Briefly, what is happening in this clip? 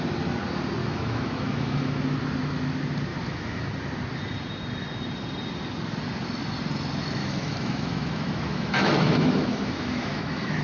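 Street traffic.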